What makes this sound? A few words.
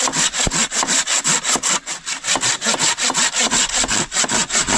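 handsaw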